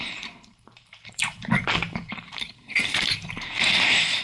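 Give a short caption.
Close-miked chewing of a sugar-coated chewy candy stick: wet mouth sounds and sharp little clicks in irregular bursts, with short pauses between them.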